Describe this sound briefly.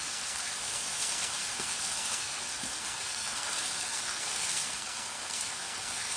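Beef, onion and bok choy sizzling in a hot frying pan while being stir-fried with chopsticks: a steady crackling hiss.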